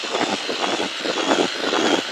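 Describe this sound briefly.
Groundbait whisk spun by a cordless drill in a bucket, churning damp groundbait.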